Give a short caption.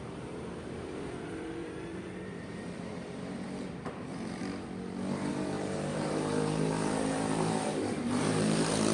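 Motor vehicles passing on a street, their engines rising and falling in pitch as they come and go.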